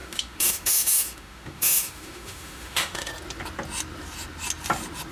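Aerosol silicone spray lubricant hissing in three short bursts onto the rubber of a brake caliper piston, followed by a few light metallic clicks of tools and parts.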